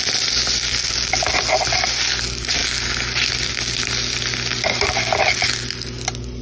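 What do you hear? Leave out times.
An egg frying in oil in a small nonstick pan: a steady crackling sizzle with a few sharp scrapes and taps of a spatula against the pan.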